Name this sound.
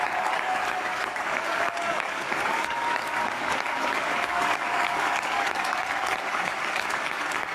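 audience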